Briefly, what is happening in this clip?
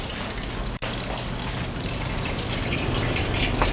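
Water dripping and trickling as a steady patter of small drops, over a low steady hum.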